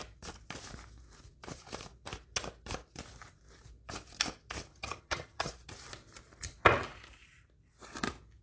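A deck of tarot cards being shuffled by hand: a quick, irregular run of crisp slaps and flicks of card stock, with one louder slap about seven seconds in.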